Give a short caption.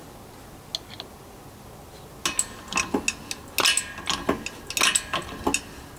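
Bench-top shop press working as a bearing is pressed onto an electric drill's armature shaft.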